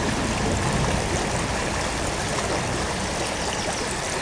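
River water flowing, a steady, even rush.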